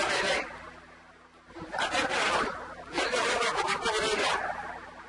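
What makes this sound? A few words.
voice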